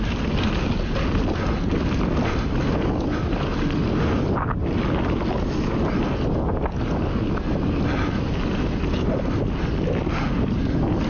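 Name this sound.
wind noise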